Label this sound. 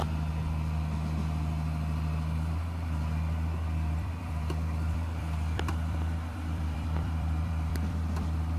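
excavator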